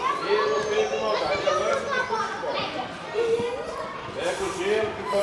Soundscapes > Indoors
9 - Vozes crianças brincando no pátio da escola - Children voices on school-yard (brazilian portuguese)
Áudio gravado no Colégio Objetivo de Botafogo, na cidade do Rio de Janeiro (Rua Álvaro Ramos, n° 441) no dia 6 de outubro de 2022. Gravação originalmente feita para o documentário "Amaro: O Colégio da Memória", sobre o vizinho Colégio Santo Amaro, que fechou durante a pandemia. Crianças no final do recreio, correndo, gritando, brigando e chorando por uma partida de futebol, brincando, conversando, relativamente distantes do microfone. Vozes de adultos são ouvidas ocasionalmente, funcionárias da escola, falando comigo e com as crianças. Foi utilizado o gravador Zoom H1N. // Audio recorded at the Objetivo School in the Botafogo neighborhood, in Rio de Janeiro, on the october 6th, 2022. Recording originally made for the brazilian documentary feature film "Amaro: The School in Our Memory", which tells the story of the Santo Amaro School, also located in Botafogo, but closed during the pandemic.
arguing, brasil, brasileiros, brazil, brazilians, child, children, escola, football, futebol, infantil, kid, kids, kindergarten, patio, playground, portugues, portuguese, quadra, recreio, school, shcool-yard, soccer, voices, vozerio, walla, yelling